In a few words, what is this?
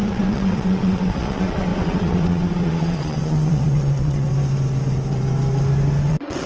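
race car engine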